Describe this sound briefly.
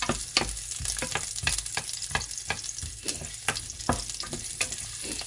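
Chopped onion sizzling in hot oil in a frying pan, stirred with a wooden spatula that scrapes and taps against the pan.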